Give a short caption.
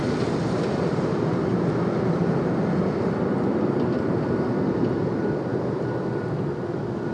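Ilyushin Il-76TD's four D-30KP turbofan engines at takeoff power, a loud steady jet noise with a thin whine over it as the freighter rolls and climbs away.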